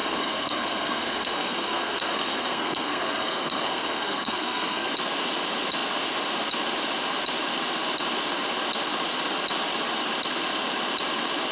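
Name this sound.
turn signal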